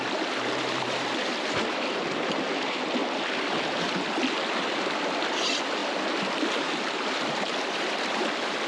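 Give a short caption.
Fast-flowing river water rushing steadily over stones: a spate river running high after a flood.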